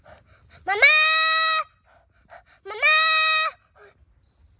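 Two loud, held screams, each just under a second long, rising sharply in pitch at the start and then staying level, about a second apart.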